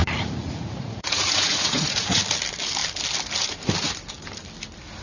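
Plastic produce bags crinkling and rustling as they are handled and shifted about, starting suddenly about a second in and dying down near the end.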